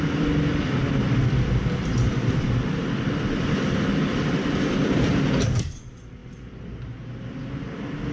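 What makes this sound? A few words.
rumble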